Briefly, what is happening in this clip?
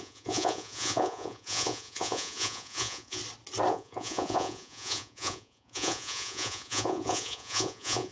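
Silicone spatula stirring cornflakes coated in melted chocolate in a glass bowl: repeated rustling, scraping strokes of the flakes against the glass.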